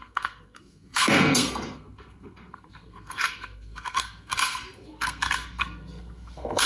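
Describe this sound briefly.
Toy police dart gun firing foam darts.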